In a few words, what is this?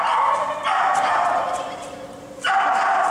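dog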